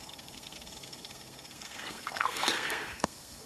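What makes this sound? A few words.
kayak paddle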